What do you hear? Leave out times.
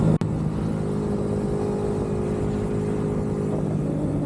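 Motorcycle engine running under way, its pitch drifting up and down slightly with the throttle.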